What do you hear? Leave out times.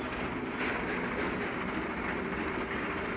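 Dashmesh straw blower running steadily: a dense, even rattling noise over a low machine hum, with no let-up.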